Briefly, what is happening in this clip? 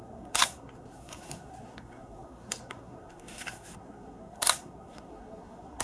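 Mirrorless camera's shutter firing single shots.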